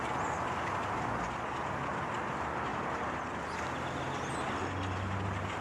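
Massed calls of a huge flock of birds blurring into a dense, steady din, with short high chirps standing out. Beneath it is a low hum of traffic, with an engine hum growing stronger about four and a half seconds in.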